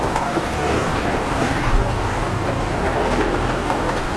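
Steady rush of wind and water past a sailing yacht moving under sail at about 6 knots, with wind buffeting the microphone as a low rumble.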